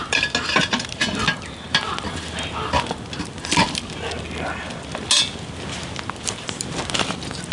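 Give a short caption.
Irregular metal clinks and knocks of a cast iron Dutch oven and its lid being handled.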